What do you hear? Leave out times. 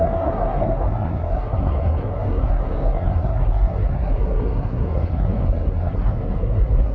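Subway train running.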